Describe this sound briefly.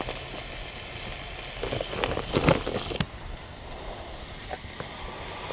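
Dry sand pouring from a bag through a plastic funnel into the hollow plastic pool step: a steady hiss that grows and eases as the pour changes, with a few small knocks.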